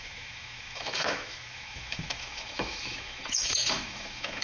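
A few light clicks from the wrench on the serpentine belt tensioner. About three and a half seconds in comes a quick run of high squeaks as the rubber serpentine belt is pulled off its pulleys.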